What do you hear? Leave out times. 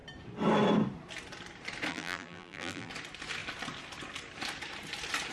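Crockery handling as a cake on baking paper is moved onto a ceramic cake plate.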